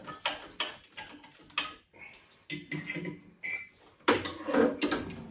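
Clicks and knocks of burner parts being handled and lifted out inside an open Worcester Bosch combi boiler, as the burner plate and its seal are worked free. A louder scraping rattle comes about four seconds in.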